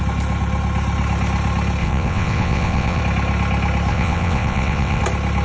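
Forklift engine idling and running steadily, with an even low pulse. A single sharp click sounds about four and a half seconds in.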